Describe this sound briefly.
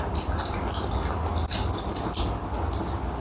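Fingers squeezing and mixing rice with runny lentil dal by hand, making wet squelching with scattered small clicks, and eating noises as handfuls are taken to the mouth.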